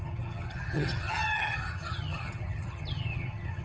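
Chickens in a yard: a rooster gives a short crow about a second in, followed by three short, falling whistled notes.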